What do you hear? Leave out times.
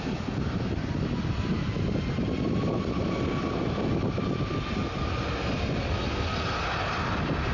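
Airbus A330's Rolls-Royce Trent 700 turbofans spooling up to takeoff power.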